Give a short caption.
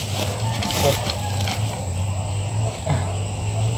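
Sweet potato vines rustling and soil being scraped as tubers are dug out by hand and with a wooden stick, in scattered short clicks and scrapes over a faint steady hum.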